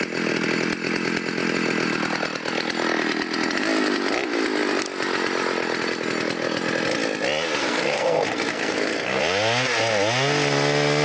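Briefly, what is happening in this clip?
A 1979 Partner S55 55cc two-stroke chainsaw running and being revved to warm it up. It gives several quick throttle blips that rise and fall.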